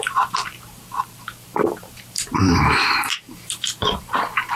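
Close-miked mouth sounds of sipping a milkshake through a straw: short wet clicks and smacks, with one longer noisy sip about halfway through that stops abruptly.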